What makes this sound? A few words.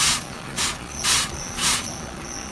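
spray bottle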